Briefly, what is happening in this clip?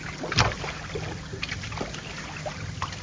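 Steady low hum of the fishing boat's engine, with scattered knocks and clicks on board.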